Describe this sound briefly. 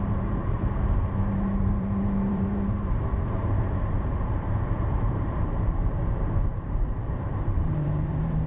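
The Lotus Exige S Club Racer's supercharged 3.5-litre Toyota V6 pulling on the road, heard from inside the cabin over loud road and tyre noise.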